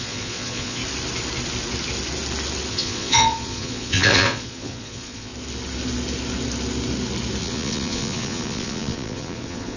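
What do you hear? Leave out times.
Food frying and sizzling in a nonstick frying pan while a wooden spatula stirs and scrapes, with about five sharp clatters of utensils against the pan.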